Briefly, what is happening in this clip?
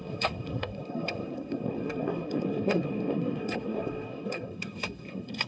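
Short-handled hand hoe chopping into dry, stony soil.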